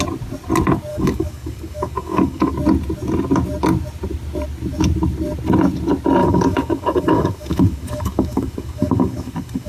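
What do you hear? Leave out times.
Baby white-tailed antelope squirrel gnawing on a hard rodent block, in irregular bouts of quick crunching and scraping clicks with short pauses between them.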